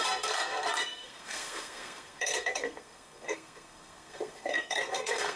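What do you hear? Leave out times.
Metal clinking and rattling from a wrench working the spindle nut of a power hone while a diamond disc is fitted and tightened. It comes in several short bursts of clatter, with a bright metallic ring in some of them.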